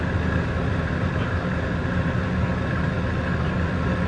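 Pickup truck engine idling steadily.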